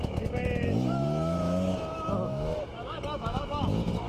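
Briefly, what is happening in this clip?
Dirt bike engine revved up and down again and again as the bike is forced through deep mud, its rear wheel fighting for grip.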